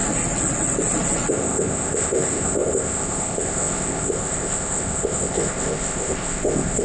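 Felt-tip marker writing on a whiteboard, with short squeaks at each stroke, over a steady high-pitched trill.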